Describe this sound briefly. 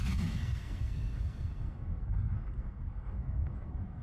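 Wind rumbling on the microphone.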